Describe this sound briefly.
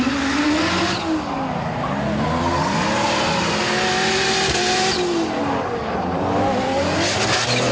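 Drift car engine revving hard, its pitch swinging up and down again and again as the throttle is worked, over the hiss and squeal of tyres sliding.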